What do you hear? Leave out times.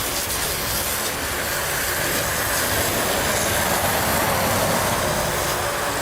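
Garden hose spray nozzle hissing steadily as water sprays onto a freshly sawn sweet gum slab, with a faint steady hum underneath.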